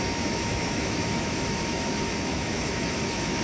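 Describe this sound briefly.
Steady noise of an aircraft in flight, engine drone and rushing air, unchanging throughout, with a constant tone running through it.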